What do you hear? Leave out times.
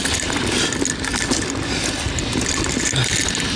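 Mountain bike riding down dirt singletrack: tyres rolling over dirt and stones, with the chain and bike parts clattering over bumps and wind rumbling on the microphone.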